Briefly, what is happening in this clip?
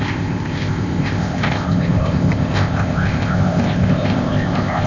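A steady low rumble that grows gradually louder, with faint soft ticks on top.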